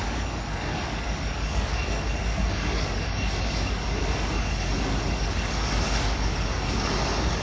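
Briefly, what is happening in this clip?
Freight train's autorack cars rolling past: a continuous, steady rumble of steel wheels on rail.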